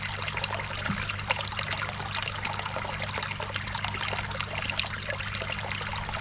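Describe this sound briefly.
Water trickling and splashing steadily into a garden koi pond, with a steady low hum underneath.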